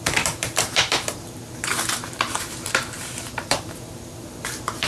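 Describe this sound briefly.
Small plastic scoops clicking and scraping against plastic trays as dry powder mix is scooped from paper packets, with light paper rustling; faint, irregular clusters of clicks and taps.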